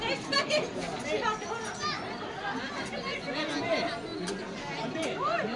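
Chatter of several voices talking over one another, high children's voices among them.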